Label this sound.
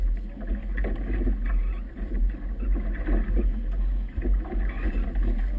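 wind and water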